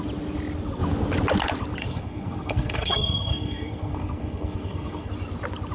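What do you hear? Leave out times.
Outdoor ambience at a pond.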